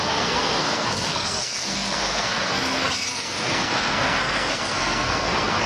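Road traffic going by, with a tanker semi-trailer truck passing among cars: a steady rush of engine and tyre noise. It cuts off suddenly near the end.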